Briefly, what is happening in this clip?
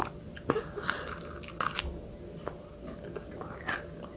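A child chewing food close to a clip-on microphone, faint, with scattered small mouth clicks.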